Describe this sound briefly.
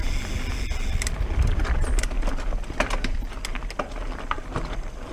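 Mountain bike descending with wind rush on the microphone.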